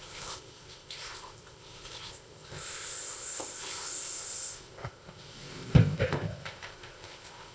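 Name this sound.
water splashing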